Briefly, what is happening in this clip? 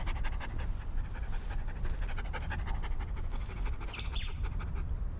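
Poodles panting as they run and play.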